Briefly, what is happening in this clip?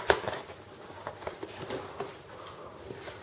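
Cardboard microphone box being handled and opened by hand: faint rustling and scraping broken by a few sharp taps and knocks.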